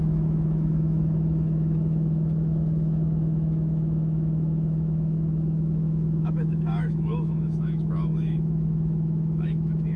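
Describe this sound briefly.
Inside the cab of a 2003 Hummer H2, its 6.0-litre LS V8 drones steadily at highway cruise.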